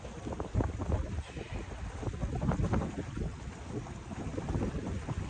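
Wind buffeting the microphone over a small boat's outboard motor running, a gusting, uneven rumble.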